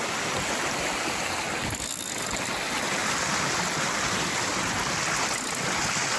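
Wind buffeting the microphone over the wash of choppy water against a small sailboat's hull, a steady rushing noise that cuts off abruptly to silence near the end.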